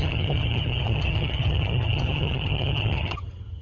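A dense frog chorus calling in one steady, high-pitched band, over a low rumble of distant highway traffic. Both cut off suddenly a little over three seconds in.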